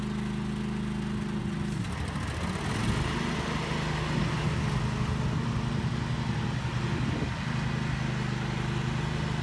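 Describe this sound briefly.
Riding lawn mower engine running steadily.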